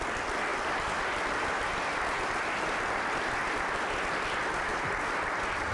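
Audience applauding loudly and steadily, breaking out all at once.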